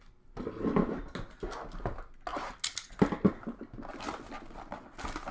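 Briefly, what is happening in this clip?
Trading card pack wrappers crinkling and tearing as packs are ripped open and handled, in irregular rustles and crackles.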